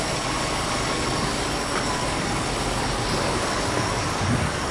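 Subaru Impreza WRX STI's turbocharged flat-four boxer engine idling steadily, heard through the open engine bay as an even rushing hum.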